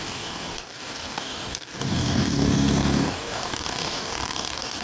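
Sleeping boxer dog snoring: one long, low snore about two seconds in. A few short, sharp clicks come before it and more come near the end.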